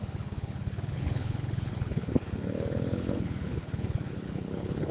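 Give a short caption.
Motorcycle engine running while riding, a fast, steady low rumble.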